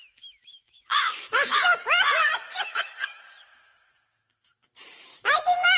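High-pitched laughter: faint at first, then a loud run of laughs about a second in that fades away over the next two seconds. After about a second of silence, a short noisy burst comes near the end.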